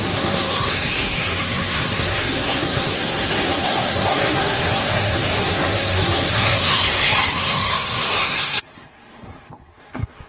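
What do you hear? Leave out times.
Bench-mounted table saw ripping a thick wooden board along a fence.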